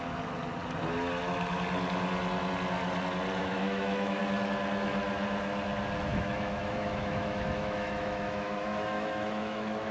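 Heng Long 3837 RC speedboat's twin 380 brushed electric motors whining steadily at speed over the rush of water. The pitch rises about a second in and steps up again near the end.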